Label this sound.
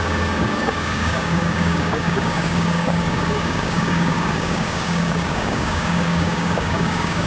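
outboard motor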